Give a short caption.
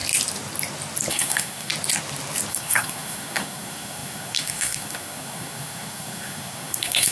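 A Pomeranian eating close to the microphone from a dish of dog-safe black bean noodles and kimchi: runs of quick chewing clicks with short pauses between.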